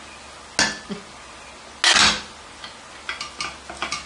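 Metal kitchenware clattering as a roasted whole chicken is handled on a wire beer can chicken rack in a pot: a knock under half a second in, a sharper, louder clank about one and a half seconds in, then a run of small light ticks and clinks.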